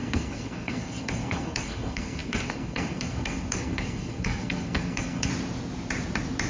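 Chalk writing on a blackboard: a run of faint, sharp taps, several each second, as the chalk strikes and lifts from the board.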